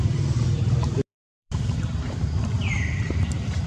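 Steady low wind rumble on the microphone, broken by a brief silent gap about a second in. Near the end a baby macaque gives one high, falling squeal lasting about half a second.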